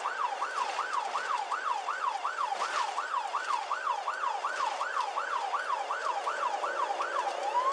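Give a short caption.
Police car siren heard from inside the patrol car.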